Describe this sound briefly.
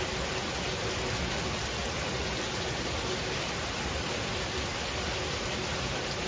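Steady rain falling during a thunderstorm.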